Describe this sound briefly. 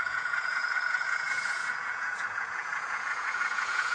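Model diesel locomotive's onboard sound system playing a steady diesel engine running sound through its small speaker while the locomotive rolls along the track.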